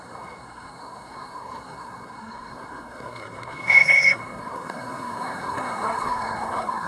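A garden-railway steam locomotive's whistle sounds once about three and a half seconds in, a single steady high tone lasting about half a second, over steady background noise.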